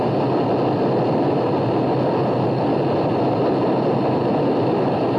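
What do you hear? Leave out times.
Aircraft engine droning steadily and evenly throughout, with no breaks or changes.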